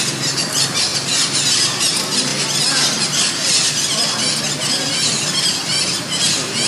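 Rapid, high-pitched squealing calls, many a second and overlapping, from animals that are not seen.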